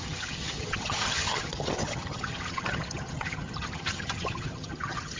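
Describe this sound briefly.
Bare hands groping and splashing through shallow muddy water and wet mud.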